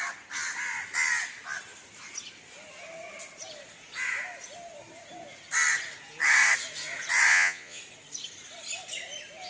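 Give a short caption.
Crows cawing.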